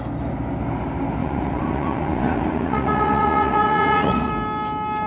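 A heavy truck engine rumbles. About three seconds in, a vehicle horn sounds one long, steady blast of over two seconds.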